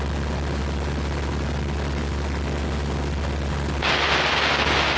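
Piper PA-17 Vagabond's engine droning steadily in flight, heard from the cockpit. About four seconds in, a loud burst of radio static cuts in suddenly as the aircraft radio opens for an incoming transmission.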